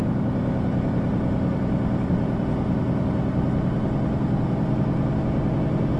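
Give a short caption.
Mercedes-Benz O 530 G Citaro articulated bus heard from the passenger cabin.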